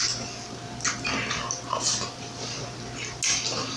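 Close-up eating sounds: quiet chewing of a mouthful of rice and sausage, broken by a few short sharp mouth clicks, the two loudest near the end.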